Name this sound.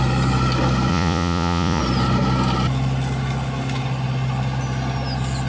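tractor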